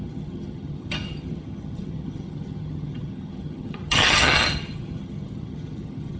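Paper towel rustling and crinkling as it is pulled open and lifted off cooked chicken on a wooden cutting board: a brief rustle about a second in and a louder, half-second crinkle near the middle, over a steady low hum.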